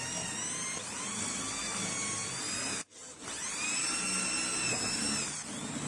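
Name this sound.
electric drill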